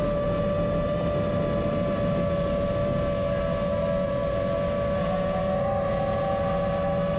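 The brushless motors and propellers of a 7-inch long-range FPV quadcopter (T-Motor F90 1300KV) whine steadily in cruise, over wind rumble on the onboard camera's microphone. The pitch drifts slightly, and a second, higher motor tone joins for a second or two past the middle.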